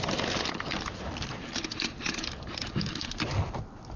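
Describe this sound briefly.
Handling noises of a spinning rod and reel in an aluminum boat: scattered small clicks and light knocks over a faint hiss.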